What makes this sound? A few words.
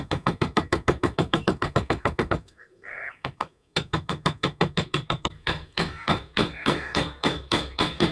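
carving chisel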